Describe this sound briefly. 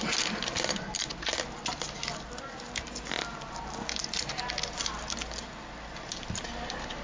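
Irregular small clicks, taps and light scrapes of a Xiaomi Redmi S2's metal mid-frame and flex cables being handled by hand while a cable connector is worked loose.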